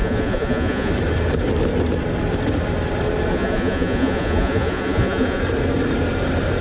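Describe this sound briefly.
Can-Am Outlander 650 ATV's V-twin engine running at a steady cruising speed, its pitch wavering only slightly, over the rush of tyres on a dirt and gravel trail.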